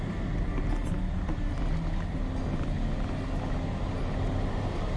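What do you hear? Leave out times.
Small motor-scooter engine running steadily at cruising speed, with road and wind noise from the moving vehicle.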